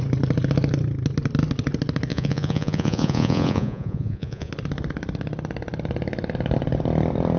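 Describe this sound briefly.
An engine running with rapid, even firing pulses.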